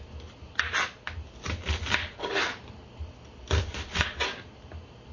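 Kitchen knife slicing through a red onion onto a plastic cutting board: about ten short, crisp cutting strokes, each ending in a knock on the board, coming unevenly in twos and threes.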